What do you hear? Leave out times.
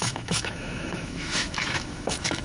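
Trigger spray bottle of Windex squirting again and again, about a dozen short sprays, onto air-line fittings to find an air leak by its bubbles.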